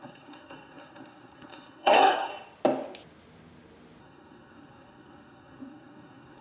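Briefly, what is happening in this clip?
Metal-on-metal clicks and clanks as the bevel gear box of an Allis Chalmers 310 lawn tractor is handled and fitted against its steel frame.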